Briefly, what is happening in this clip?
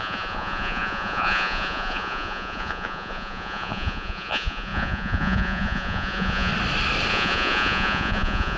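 Surf breaking and washing around a camera held at the waterline, with water splashing against the housing and heavy low rumble from water and wind on the microphone.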